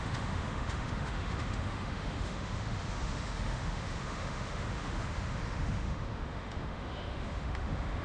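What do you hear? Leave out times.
City road traffic: a steady rumble of cars and other motor vehicles going past.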